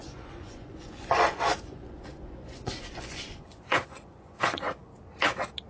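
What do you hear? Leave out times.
Kitchen knife slicing a thin egg omelette into strips on a bamboo cutting board.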